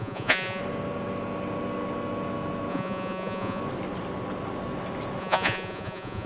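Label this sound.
espresso machine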